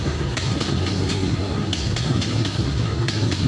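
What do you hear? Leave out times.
Freight train of steel hopper and box wagons rolling steadily past close by: a continuous rumble with a rapid clickety-clack of wheels over the rail joints.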